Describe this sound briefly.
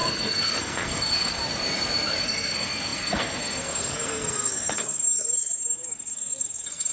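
GNR V class 4-4-0 steam locomotive No.85 Merlin hissing steam.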